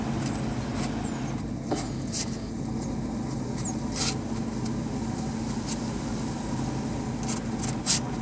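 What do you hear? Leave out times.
Steady low mechanical hum, typical of an idling vehicle engine, with a dozen or so sharp clicks scattered through it.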